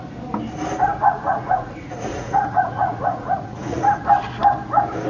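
Small Maltese dog barking in three quick runs of about five short, high yaps each.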